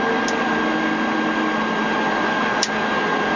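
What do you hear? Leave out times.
Helicopter cockpit noise: the steady whine and hum of the turbines and rotor.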